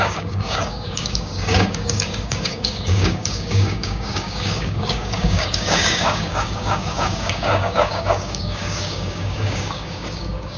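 Hand rubbing salt with a little water and working it into wet, sticky sfenj dough so the salt dissolves. It comes as irregular soft scrapes and squelches.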